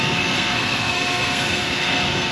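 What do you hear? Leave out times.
Roban 600-size Hughes MD500 scale RC helicopter hovering, its motor and rotor head at about 1400 rpm making a steady whine with several held tones. Gusty wind rumbles on the microphone underneath.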